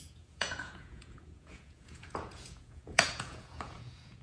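A few light clicks and taps of a spatula against a mixing bowl and a small glass cup as thick chocolate yogurt is spooned from one into the other; the sharpest tap comes a little past three seconds in.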